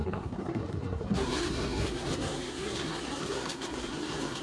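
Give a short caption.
Wind and road noise of a moving car, a steady rushing rumble.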